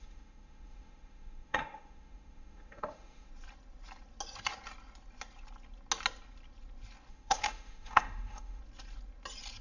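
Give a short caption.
A metal spoon stirring chopped corn, onion and peppers in a stainless steel saucepan. Scattered clinks and scrapes of spoon on pot come at uneven intervals.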